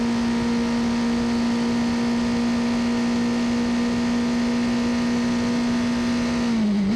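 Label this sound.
race car engine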